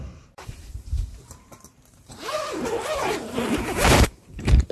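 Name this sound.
zipper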